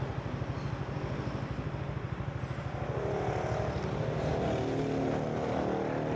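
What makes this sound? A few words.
scooter engine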